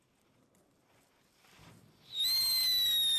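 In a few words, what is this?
firework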